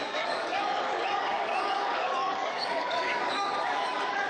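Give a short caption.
Basketball game sounds echoing in a large gym: a ball bouncing, sneakers squeaking on the hardwood court, and spectators' and players' voices.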